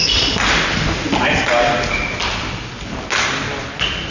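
Sports shoes squeaking briefly on a sports-hall floor as players move about, with a few sharp clicks of a table tennis ball, the loudest near the end.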